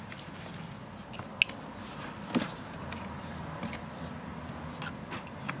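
A kitten playing with a wand toy: a few light taps and clicks as it bites and bats at it, with a sharp click about one and a half seconds in and a louder knock about a second later, over a low steady hum.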